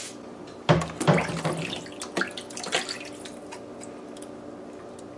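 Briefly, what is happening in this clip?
Hands washing cubed raw pork in a plastic bowl of water in a stainless steel sink.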